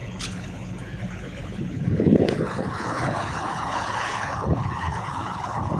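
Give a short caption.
Motor vehicle engine and road noise heard from inside a moving vehicle on a wet road.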